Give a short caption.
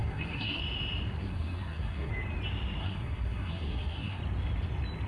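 Birds giving short, high calls several times over a steady low rumble.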